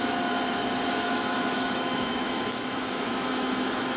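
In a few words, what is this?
CNC spindle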